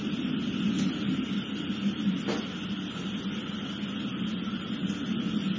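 Steady outdoor night ambience: a constant high hiss over a low hum, with one faint knock about two and a half seconds in.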